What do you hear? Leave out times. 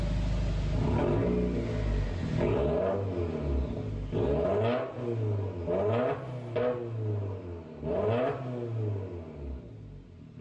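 Subaru WRX's FA20DIT turbocharged flat-four, breathing through a straight-piped catback exhaust with no muffler, blipped over and over in free revs. Each rev rises sharply and drops back.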